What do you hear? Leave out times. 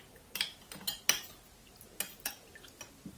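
A spoon clinks and scattered knocks come from dishes being handled.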